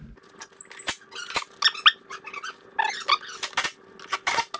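Irregular sharp metal clicks and clinks, with a brief high squeak about half a second in, from screws being handled and fitted to a cordless drill's bit while bolting an ATV's skid plate back on.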